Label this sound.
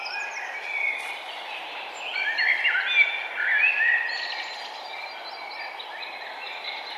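songbird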